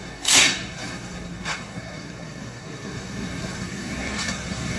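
Mahindra Arjun tractor's diesel engine idling with a steady low hum. A single sharp clack about half a second in and a couple of fainter clicks later.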